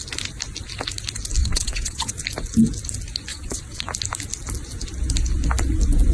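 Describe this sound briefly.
Sugar gliders licking and nibbling at a white treat in a plastic cup: faint, rapid little clicks and tiny crunches of small tongues and teeth.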